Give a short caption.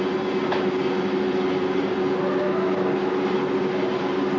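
A loud steady mechanical hum.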